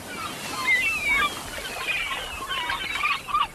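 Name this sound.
ocean waves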